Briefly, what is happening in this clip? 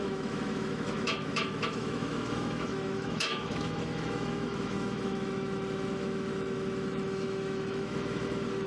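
Mini excavator's diesel engine running under load with a steady whine while the bucket digs a trench.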